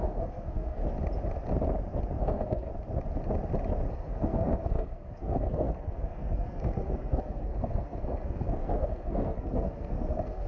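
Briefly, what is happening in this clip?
Wind buffeting the microphone of a camera mounted on a motorcycle that is strapped onto a moving tow truck, over the truck's road noise: a loud, steady rushing rumble that flutters throughout.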